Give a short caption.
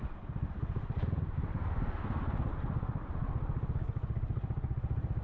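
Yamaha XSR155's single-cylinder engine running on the move, its note shifting up and down with the throttle, heard from a helmet-mounted camera.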